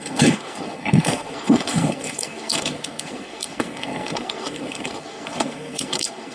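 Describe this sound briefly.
Handling noises from prying a stuck 3D print off a glass printer bed: scattered clicks, taps and scrapes of a snap-off utility knife blade against the hard plastic print and the bed.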